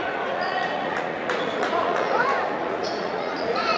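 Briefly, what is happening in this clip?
Basketball game on a hardwood gym floor: the ball bouncing, with many short high sneaker squeaks and players and spectators calling out, all echoing in a large gym.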